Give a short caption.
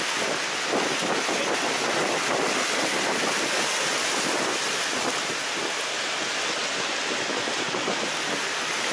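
Steady rush of water from boats moving through calm sea water.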